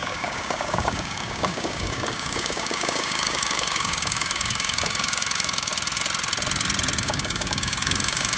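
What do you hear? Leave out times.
A single-cylinder 1-inch-scale Minnie live-steam traction engine running under load, its exhaust beating quickly and steadily over a hiss of steam, while it hauls an air compressor on a small wheeled trolley that rumbles over block paving.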